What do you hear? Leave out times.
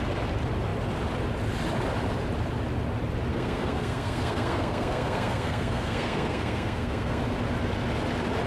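Ocean surf washing onto a sandy beach as the tide comes in.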